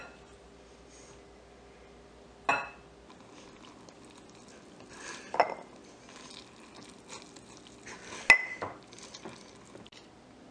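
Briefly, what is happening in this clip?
Glass mason jar clinking as shredded cabbage is packed into it with a tamper.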